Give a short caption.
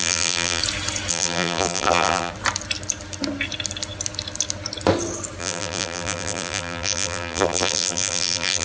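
Cooking oil heating in a wok.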